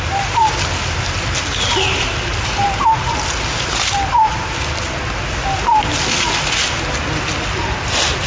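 Short, high animal chirps repeated every second or two, with a few crisp rustles of dry leaves, the loudest cluster near the end.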